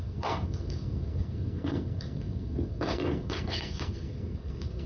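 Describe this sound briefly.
Tarot cards being shuffled by hand.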